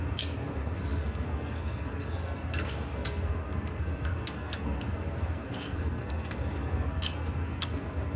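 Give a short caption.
Small steel wrenches clinking and ticking as a bolt is turned into a Fiat 640 tractor manifold held in a vise. The metal clicks come scattered and irregular over a steady low hum.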